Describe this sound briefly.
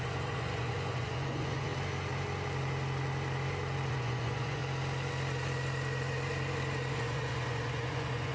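Yamaha XJ6N's 600 cc inline-four engine idling steadily.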